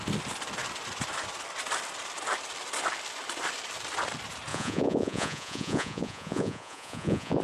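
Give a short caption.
Footsteps crunching on packed snow over a steady outdoor hiss.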